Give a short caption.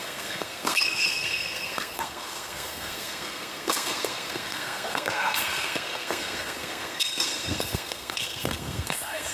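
Tennis balls being struck by racquets and bouncing on an indoor hard court during a rally, a series of sharp irregular pops, with brief high squeaks of tennis shoes a few times.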